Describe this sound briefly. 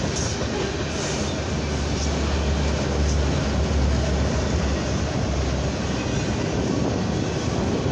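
Norfolk Southern freight cars, autoracks and covered hoppers, rolling past close by: a steady rumble of steel wheels on rail.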